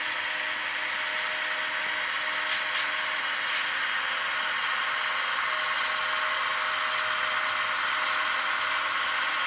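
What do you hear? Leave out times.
Tsunami sound decoders in HO-scale Conrail GP38-2 model locomotives playing a steady EMD diesel engine sound through their small speakers, thin and without bass. The model train's wheels roll over the track underneath, with a few faint clicks.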